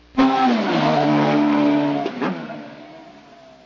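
A loud vehicle sound starts suddenly, holds a steady pitch for about two seconds, then fades away.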